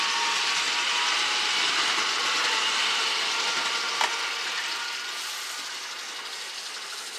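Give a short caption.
A JR West 521 series electric train running on the snowy track.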